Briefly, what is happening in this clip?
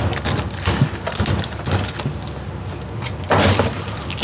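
Hands opening a cardboard trading-card hobby box and tearing open a foil card pack.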